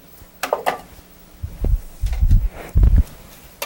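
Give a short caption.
Kitchenware clattering on a countertop: scattered knocks and clinks with a few dull thumps.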